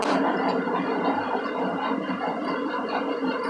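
Hot cooking oil sizzling in a kadai as marinated fish pieces are added for frying, a steady hiss after a few quick clicks near the start.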